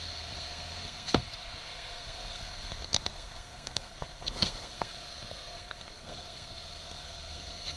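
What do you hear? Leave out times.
A 1998 Nissan Cefiro's electric window motors whine as the windows are run up and down, with sharp clicks from the switches and the glass stopping several times.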